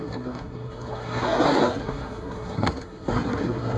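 Mud and muddy water spraying and splattering against a vehicle's windshield and body as it drives through a mud bog, a loud rushing wash that swells about one and a half seconds in and dips briefly after three seconds, with the engine humming low underneath and a few sharp ticks of hitting grit.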